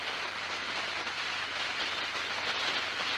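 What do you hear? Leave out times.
Steady rushing road and wind noise from a vehicle on the move, with a faint low engine hum underneath.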